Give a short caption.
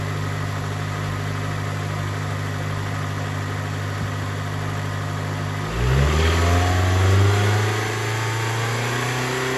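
A 2006 Acura TSX's 2.4-litre i-VTEC DOHC four-cylinder engine, running nice and strong, idling steadily.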